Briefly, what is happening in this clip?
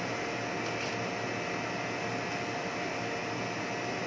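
Blown-film plastic extrusion line running steadily: an even blower rush with a few constant whining tones from the machinery.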